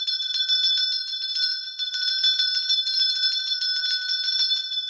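Bright ringing bells: several high tones held steady, with a constant fast tinkling of small strikes over them, like a sparkle chime effect.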